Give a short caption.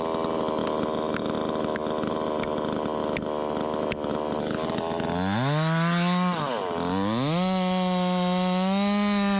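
Proyama PCX68 68cc two-stroke chainsaw with a 24-inch bar cutting into the base of an ash trunk at full throttle, its revs repeatedly dipping under load and recovering.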